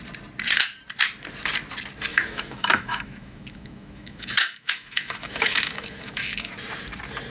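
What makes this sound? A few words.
cooling fan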